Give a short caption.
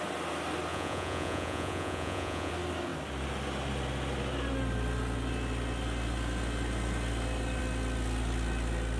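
2022 Cat 216B3 skid steer's diesel engine running steadily as the machine is driven.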